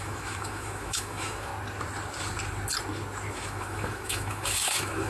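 A person chewing a crisp red-skinned, white-fleshed fruit close to the microphone: a handful of short, sharp crunching clicks, the loudest about four and a half seconds in, over a low steady hum.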